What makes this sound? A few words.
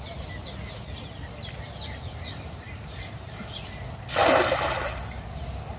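cast net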